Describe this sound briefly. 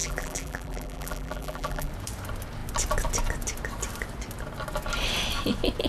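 Close-up, irregular crackling and scratching of a peacock feather brushed over the microphone in a tickling motion.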